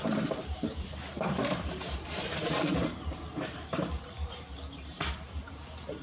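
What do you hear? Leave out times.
Puppies eating from plastic bucket lids on concrete: irregular chewing and lapping with the lids clicking, knocking and scraping.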